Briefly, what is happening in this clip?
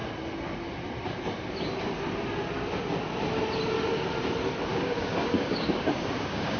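Ten-car electric commuter train pulling out and accelerating past, its traction motors whining upward in pitch and its wheels clicking over the rail joints.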